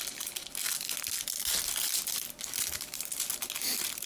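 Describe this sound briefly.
A Panini Prizm basketball trading-card pack wrapper being torn open and crinkled by hand: a dense crackling and rustling.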